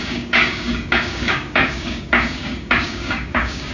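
Chalk on a blackboard drawing small circles one after another: a string of short, scratchy strokes, about two a second.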